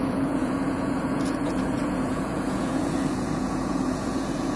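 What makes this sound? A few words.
backhoe loader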